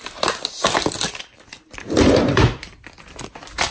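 A bag being handled, crinkling and rustling in irregular bursts, with a louder bump-like rustle a little over one and a half seconds in.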